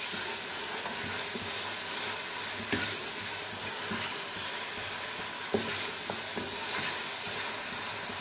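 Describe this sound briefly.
Oil sizzling steadily in a pressure cooker as fried onions, whole spices and chopped green chillies are stirred with a wooden spatula. Now and then the spatula knocks and scrapes against the pot.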